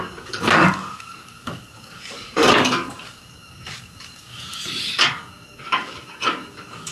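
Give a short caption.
Irregular clunks, clicks and scrapes of hand work on a car's front fender while it is being removed.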